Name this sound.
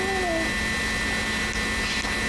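baby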